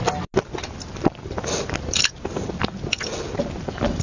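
Close-miked eating sounds: a run of sharp, crackly bites and chews, over a steady low rumble. A brief break comes about half a second in.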